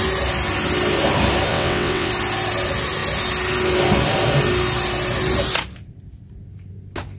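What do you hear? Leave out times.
A cordless drill runs steadily, boring a long bit through stacked treated deck boards.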